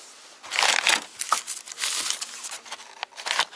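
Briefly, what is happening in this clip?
Plastic bags and newspaper wrapping crinkling and rustling as items are handled in a tool chest.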